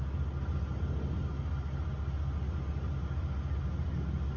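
Steady low rumble of an idling engine, running evenly without change.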